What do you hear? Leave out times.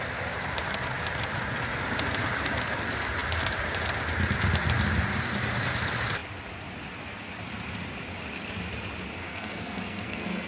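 HO-scale model trains on DC analog track, running with a steady rolling noise.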